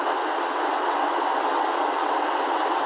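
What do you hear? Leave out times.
Steady running noise of a JR East E231 series electric train at speed, heard from inside the car.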